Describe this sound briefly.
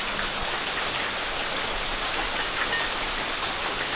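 Steady rain falling, a continuous even hiss, with occasional faint taps of a knife chopping jackfruit seeds and core.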